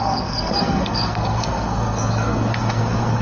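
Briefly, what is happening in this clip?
Small birds chirping outdoors, including a quick run of about six high falling notes.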